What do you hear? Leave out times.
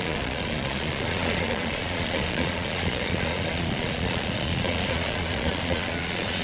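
Container freight train rolling through the station, the wagons' wheels running steadily on the rails, with a brighter hiss that comes and goes.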